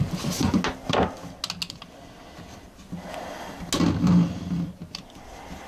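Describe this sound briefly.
Corrugated plastic hose being cut with a knife and handled: irregular clicks, crackles and scrapes as the blade works through the ribs and the hose is flexed.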